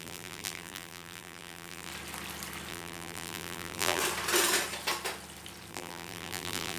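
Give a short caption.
A watery tadka with sugar boiling in a nonstick frying pan on a gas flame: steady bubbling and hissing at a rolling boil.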